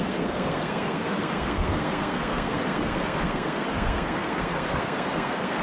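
Steady rush of a rocky creek flowing over stones.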